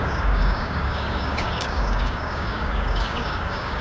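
Outdoor background: wind rumbling on the microphone, with faint small birds chirping and a couple of light clicks from handling a plastic RC crawler truck.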